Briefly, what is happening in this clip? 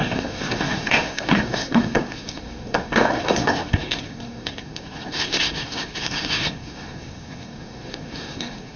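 Hands working a refrigerator water inlet valve, its plastic body and sheet-metal bracket: scattered clicks, taps and short scrapes and rattles.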